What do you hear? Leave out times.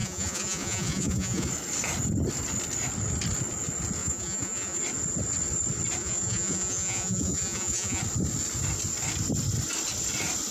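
Wheels rolling over rough asphalt.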